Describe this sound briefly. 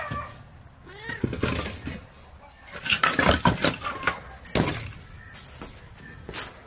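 Split firewood knocking and clattering as pieces are tossed one at a time onto a pile.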